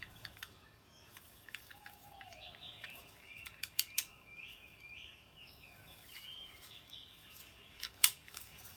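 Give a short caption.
Unboxing a folding alloy card-style toy gun.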